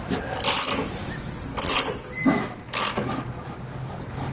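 Ratchet wrench turning a freshly built air-cooled VW flat-four over by hand: three short bursts of ratchet clicking about a second apart, the middle one the loudest. The engine is being rotated to line the distributor rotor up with the number one wire.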